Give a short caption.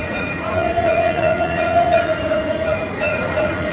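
Temple bells ringing continuously during aarti.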